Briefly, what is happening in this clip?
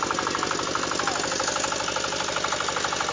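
Single-cylinder horizontal diesel engine (JD 180 type) running steadily at an even speed with its fast, regular firing beat. Its even running is taken as a sign the engine is in good condition, on its first start after standing about 15 days.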